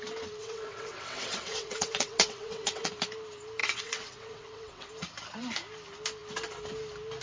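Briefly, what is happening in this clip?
Light clicks and knocks of wooden and bamboo sticks being handled in a fire pit of cold ash. Under them runs a steady warbling tone at one pitch, with two short breaks.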